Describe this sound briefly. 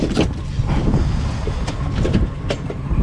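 Small fishing boat's engine running with a steady low rumble.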